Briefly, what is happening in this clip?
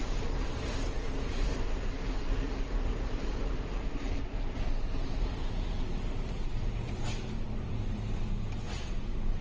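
Mitsubishi Fuso Fighter dump truck's diesel engine and road noise heard from inside the cab while driving: a loud, continuous rumble.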